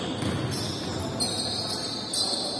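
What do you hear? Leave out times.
Basketball being played on a wooden gym floor: sneakers squeaking and the ball bouncing.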